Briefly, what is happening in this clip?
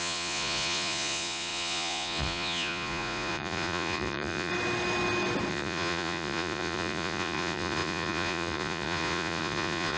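Electric woodworking power tool cutting lumber.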